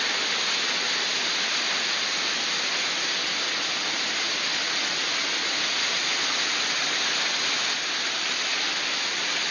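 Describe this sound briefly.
Man-made garden waterfall pouring steadily: a loud, even hiss of falling and splashing water, heard close up from behind the water curtain.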